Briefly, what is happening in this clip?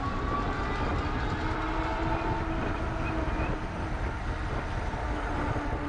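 Engwe EP-2 Pro e-bike under way: its 750 W electric motor whines with a pitch that slides up and down with speed, over heavy wind rumble on the microphone and road noise from the fat tyres.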